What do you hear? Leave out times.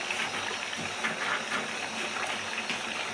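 Bathtub tap running steadily, water pouring and splashing into shallow foamy water in the tub, with a dense fizz of small crackles.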